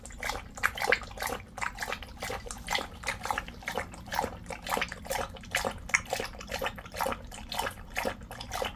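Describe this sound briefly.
Jindo dog lapping water from a stainless steel bowl.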